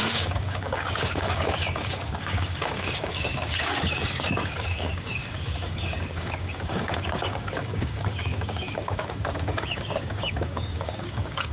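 A brood of domestic ducklings peeping softly, many short high chirps scattered throughout. Two brief scratchy rustles cut in, one right at the start and one about three and a half seconds in.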